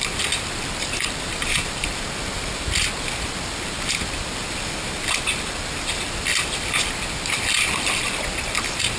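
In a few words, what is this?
clicks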